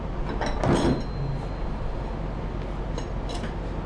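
Metal tools clinking and clattering as puller parts are handled and fitted, with a few sharp clinks about a second in and a couple more near the end.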